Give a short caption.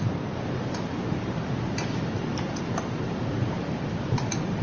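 Scattered clicks from a computer keyboard and mouse, single and in quick pairs, over a steady background hiss: numbers being typed into a software field.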